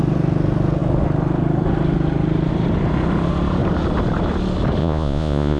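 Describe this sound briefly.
ATV engine running while being ridden, a steady drone whose pitch shifts up and down several times with the throttle, over a dense rushing noise.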